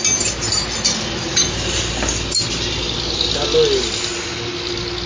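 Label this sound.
hand tools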